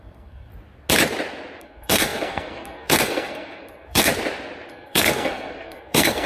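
Extar EP9 9mm firing six semi-automatic shots, about one a second, each sharp crack trailing off in a short echo.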